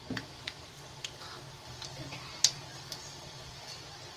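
Mustard seeds and dal crackling in hot oil in a small tempering pan: a scattering of sharp, irregular pops, the loudest about two and a half seconds in.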